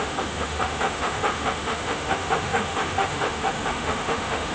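Large white shaggy dog panting rapidly and steadily with its mouth open and tongue out, several quick breaths a second.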